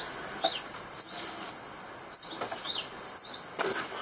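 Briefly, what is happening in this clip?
A small metal hand tool scraping and rasping at the soft refractory lining around a kiln's door opening.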